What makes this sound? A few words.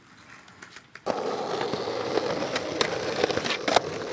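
skateboard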